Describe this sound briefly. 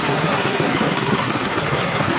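Mini bike's small single-cylinder engine running under way on a dirt trail, heard from the bike itself.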